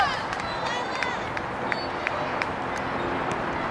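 Shouting voices of players and spectators on a soccer field: one loud, high-pitched yell right at the start, then shorter calls about a second in, over steady outdoor background noise with a few sharp ticks.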